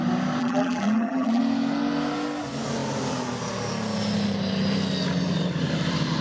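Six-cylinder speedway sedans racing on a dirt oval, engines running hard. The engine note climbs for the first few seconds, drops, then climbs again about four seconds in as the cars work through the turns.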